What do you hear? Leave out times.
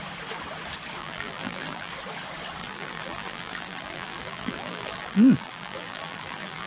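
Creek water flowing steadily.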